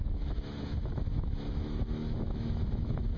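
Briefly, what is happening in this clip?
A motorboat's outboard engine running steadily.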